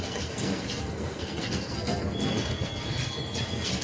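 Cabin noise inside a moving bus: a steady low rumble of engine and road. A thin high whine holds for about two seconds in the second half.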